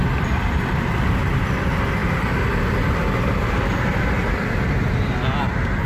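Steady road and engine noise inside a moving car's cabin: an even low rumble with a hiss above it.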